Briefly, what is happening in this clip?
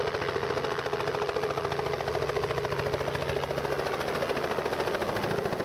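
Robinson R44 Clipper II helicopter flying low and close past, its six-cylinder piston engine and rotor running steadily.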